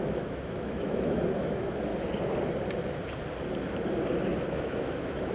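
Steady rushing outdoor ambience of wind on the microphone and harbour water, with a faint click about three seconds in.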